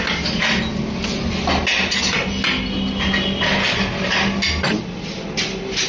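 Irregular metallic clinks and knocks as a small DC motor and the cast end plate of a water pump are handled and fitted together, over a low steady hum that fades near the end.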